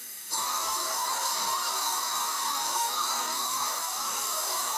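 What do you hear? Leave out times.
Steady hiss of compressed air flowing through the hose and regulator into a collapsed 300-gallon holding tank at about 5 psi, pressurising it to push the walls back out.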